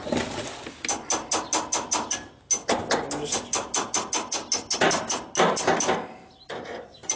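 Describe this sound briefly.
A wrench working a steel brake line fitting.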